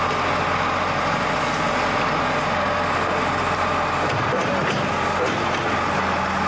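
John Deere tracked excavator's diesel engine running steadily.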